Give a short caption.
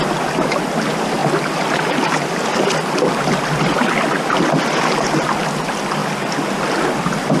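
Moving river water washing and lapping around a canoe's hull, with scattered small splashes and knocks from paddling.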